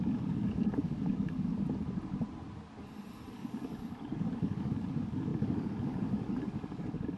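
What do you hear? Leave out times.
Scuba diver breathing through a regulator underwater, heard from a camera in its housing: a short hiss of each inhale.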